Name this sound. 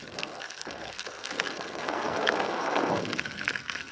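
skis on snow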